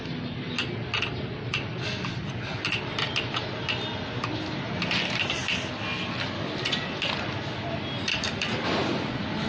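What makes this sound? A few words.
wrench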